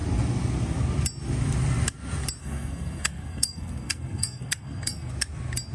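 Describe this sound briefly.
Zippo lighter with a titanium-coated case, its lid flicked open and snapped shut over and over: a run of sharp metallic clicks, each with a bright ping.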